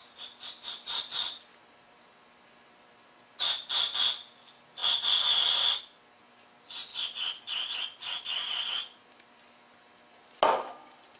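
Aerosol carburetor cleaner sprayed through its straw into the high-speed needle of a Tecumseh carburetor in a series of hissing bursts, mostly short puffs with one longer spray, to flush its single side hole. Near the end a sharp knock, then a smaller one.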